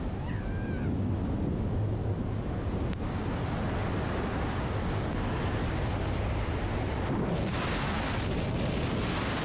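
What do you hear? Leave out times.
Loud, steady rush of wind over the microphone of a BASE jumper in flight, with burning flares strapped to him.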